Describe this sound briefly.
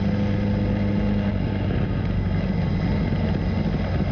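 Race car engine running hard at racing speed, heard from a camera mounted on the car.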